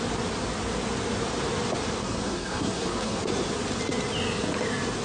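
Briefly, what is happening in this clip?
A mass of honey bees buzzing in a steady hum.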